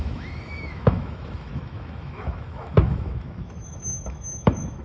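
Aerial firework shells bursting: four sharp booms, about one and a half to two seconds apart. A short whistle sounds between the first two booms.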